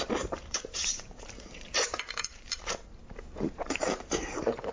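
Close-miked mouth sounds of eating a peeled langoustine tail: biting, wet smacks and slurps, an irregular run of short clicks with the loudest about two and four seconds in.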